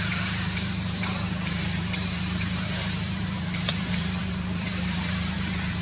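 A steady low mechanical hum that holds an even level throughout, with a thin high tone above it and a few faint ticks.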